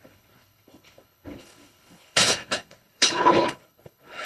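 Heavy enameled cast-iron pot being set down and moved about on a stovetop: a few short clanks and scrapes in the second half, one or two with a brief metallic ring.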